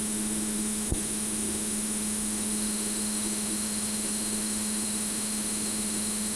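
Steady drone of a Cessna 206 Stationair's engine with an even hiss, at reduced approach power on final, with one sharp click about half a second in.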